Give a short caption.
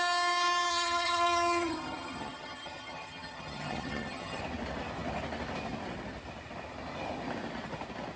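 Indian Railways WAP7 electric locomotive sounding one long horn blast as it passes at speed.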